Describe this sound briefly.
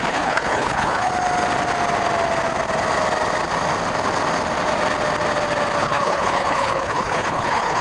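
Go-kart engine running under throttle on track, its pitch sliding down and back up as the kart brakes and accelerates through corners, over a steady rushing noise from wind on the onboard microphone.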